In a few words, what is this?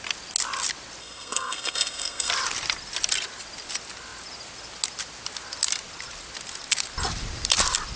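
insect, twigs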